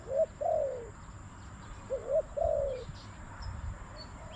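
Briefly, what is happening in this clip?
Spotted dove cooing.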